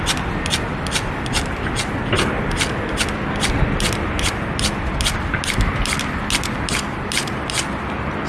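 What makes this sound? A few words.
wood fire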